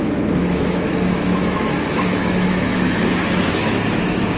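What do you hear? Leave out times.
Steady low mechanical hum.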